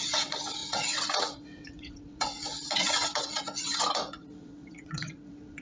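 Steel spoon stirring tamarind water in a stainless steel bowl, sloshing the liquid and scraping against the metal, in two bouts with a short pause between.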